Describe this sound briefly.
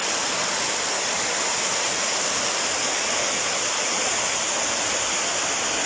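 Rushing mountain stream cascading over rocks and small falls: a steady, full rush of water.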